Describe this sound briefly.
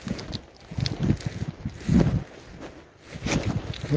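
Footsteps and rustling through tall dry grass.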